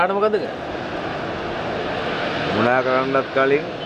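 A man's voice speaks briefly at the start and again about three seconds in, over a steady rushing background noise.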